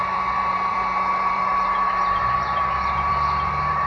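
Electric heat gun running steadily on a low setting with a constant high whine from its fan, blowing hot air to soften the adhesive behind a car emblem.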